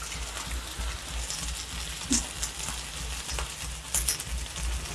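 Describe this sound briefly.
Dosa frying in a hot pan: a faint steady sizzle with scattered small crackles.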